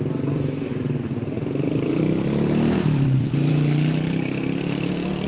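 A motor vehicle engine passing close on a city street, growing louder about one and a half seconds in, its pitch rising and then dropping just past halfway.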